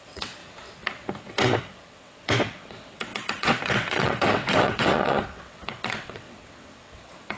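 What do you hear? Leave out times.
British Shorthair kittens batting at a wand toy on a cat tree: scattered light taps and knocks.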